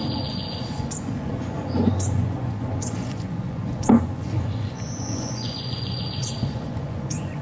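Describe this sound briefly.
Birdsong ambience.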